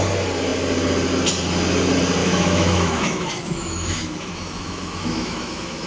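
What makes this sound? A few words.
tractor engine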